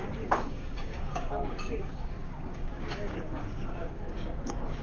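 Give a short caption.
Dining-room ambience.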